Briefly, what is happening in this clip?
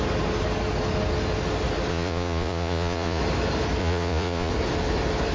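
Steady engine-room machinery noise, a continuous drone of running marine diesel machinery with one constant hum tone held throughout.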